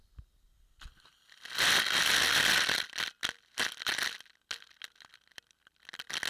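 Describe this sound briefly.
Water from a garden hose spraying onto a waterproof camera's housing.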